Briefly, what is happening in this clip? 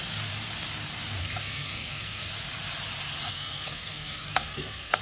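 Shimeji mushrooms, onion and chilies sizzling in hot oil in a non-stick wok as a spatula stirs them; the mushrooms' water has cooked off and they are frying in oil.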